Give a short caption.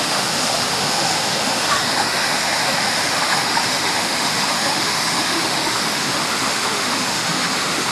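Water of a small stream and waterfall running steadily over rocks, as a continuous hiss with a steady high-pitched edge.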